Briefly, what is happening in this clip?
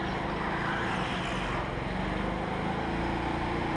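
Go-kart engine heard onboard.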